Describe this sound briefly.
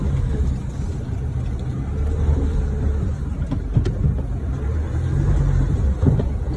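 Four-wheel-drive vehicle driving on a muddy track, heard from inside the cab: a steady low engine and road rumble with frequent short knocks and rattles.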